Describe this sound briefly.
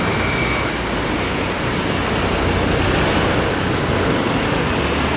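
City street traffic, cars passing steadily.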